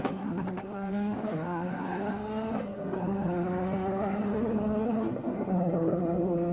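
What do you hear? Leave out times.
Mitsubishi Lancer Evolution's turbocharged four-cylinder engine at full throttle on a drag strip, its pitch climbing through each gear and dropping at every shift, several times over.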